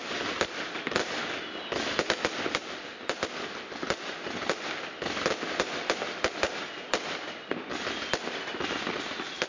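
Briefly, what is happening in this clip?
Aerial fireworks going off in a dense, continuous barrage of rapid cracks and bangs, many bursts overlapping with hardly a pause.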